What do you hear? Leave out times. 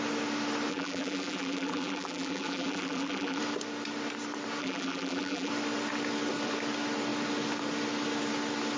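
Steady machine hum holding a few fixed tones, unchanged throughout, with a handful of light clicks and knocks scattered through it.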